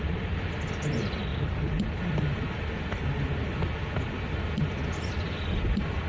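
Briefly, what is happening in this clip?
Apple Pencil tip and fingertip tapping on an iPad's glass screen.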